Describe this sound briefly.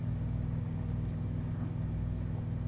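Microwave oven running: a steady, even electrical hum with a low buzz.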